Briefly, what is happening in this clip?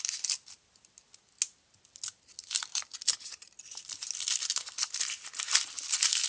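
Thin foil wrapper being peeled and torn off a Kinder Surprise chocolate egg by hand.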